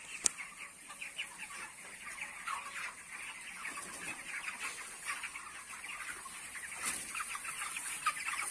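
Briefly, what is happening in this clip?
A large flock of 29-day-old broiler chickens in a shed, many birds calling at once in a dense, unbroken chatter of short clucks and peeps.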